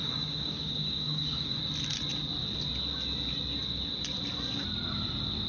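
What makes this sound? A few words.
insect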